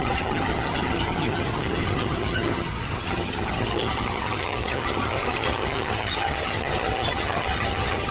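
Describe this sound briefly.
Diesel engines of heavy earthmoving machinery running, their rumble rising and falling, with scattered clanks.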